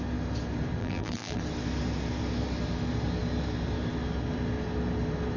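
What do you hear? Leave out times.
Steady hum inside the cab of an ÖBB class 1016 electric locomotive.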